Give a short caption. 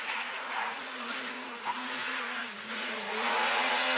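Škoda Fabia rally cars running hard on a special stage, engines held high in the revs and rising and falling with gear changes and lifts. The sound jumps abruptly a few times where separate passes are cut together.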